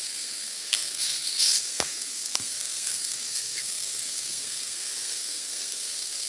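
Raw steak sizzling on a flat rock heated in a bed of coals: a steady hiss starting the moment the meat goes down, with a few sharp pops and crackles in the first couple of seconds.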